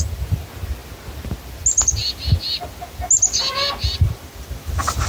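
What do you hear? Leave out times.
A flock of chickens clucking and squawking, agitated as they are chased about.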